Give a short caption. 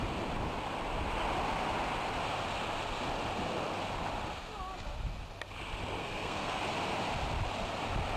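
Small waves breaking and washing up a beach, with wind buffeting the microphone in a steady low rumble.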